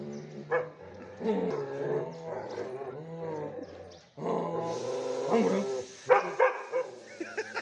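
Bhote dog vocalizing in long, drawn-out howl-like whines that waver up and down in pitch, with a short break about four seconds in.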